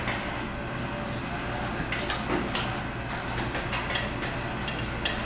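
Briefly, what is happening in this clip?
Kitchen utensils and dishes being handled: scattered clinks and clatters.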